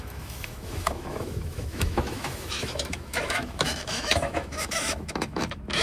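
Rustling and scuffling as a person climbs in through a truck cap's open side window into the truck bed. There are scattered knocks and clicks of body and clothing against the window frame and bed, busier in the second half.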